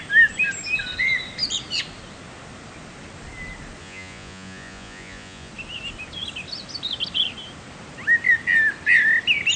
The Long Man of Wilmington, South Downs, UK - The Long Man of Wilmington Dawn Chorus